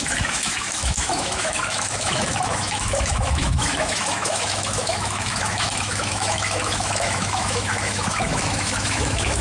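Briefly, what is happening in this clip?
Steady running water, a constant splashing rush with no pauses.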